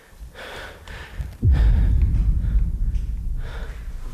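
A person breathing heavily, with a sudden low boom about one and a half seconds in that fades slowly over the next few seconds.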